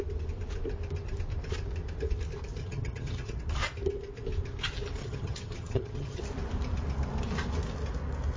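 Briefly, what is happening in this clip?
Bicycle rolling slowly over concrete paving slabs, with scattered clicks and knocks from the bike and a steady low rumble.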